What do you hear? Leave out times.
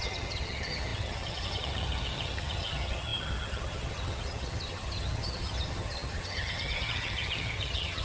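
Several birds singing and calling in spring woodland: many short chirps, trills and whistled glides overlapping throughout. A steady low hum runs underneath.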